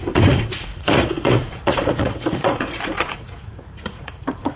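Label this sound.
wooden panel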